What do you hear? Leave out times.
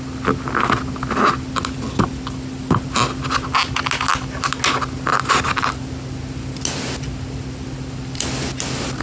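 A slime-filled rubber balloon being handled and squeezed, giving a run of small crackles and clicks.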